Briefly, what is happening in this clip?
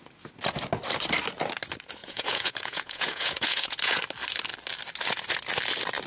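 Toy packaging crinkling and rustling as it is handled, with many small irregular clicks and crackles.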